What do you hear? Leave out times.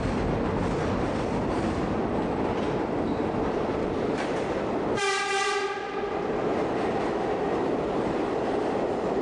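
Vintage New York subway train of R33 and R36 cars pulling into a station. The wheels and motors rumble steadily on the rails.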